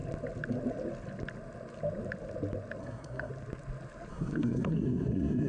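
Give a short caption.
Scuba diver breathing through a regulator underwater.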